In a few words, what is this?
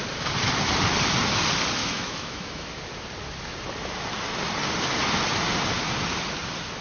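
ambient noise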